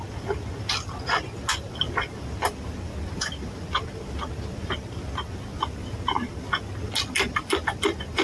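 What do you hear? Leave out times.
Close-miked eating sounds of a person chewing a handful of fish curry and rice.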